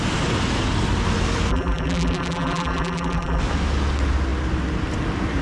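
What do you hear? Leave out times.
Traffic on a rain-wet city street.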